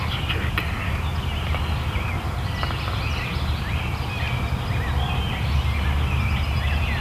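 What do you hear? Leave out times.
Wild turkeys calling: many short clucks and yelps scattered throughout, over a steady low rumble.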